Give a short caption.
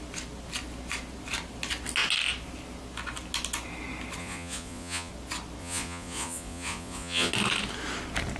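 Scattered light clicks and metallic taps from handling a laptop hard drive in its sheet-metal carrier tray while its four small screws are taken out.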